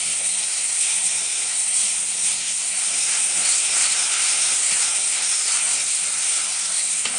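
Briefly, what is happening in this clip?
Wet ground gravy paste sizzling loudly as it hits hot oil and spices in an aluminium kadai, breaking into sizzle as it goes in and frying steadily as it is stirred.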